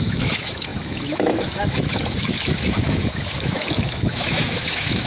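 Wind buffeting the microphone over the steady wash of sea water around a small fishing boat.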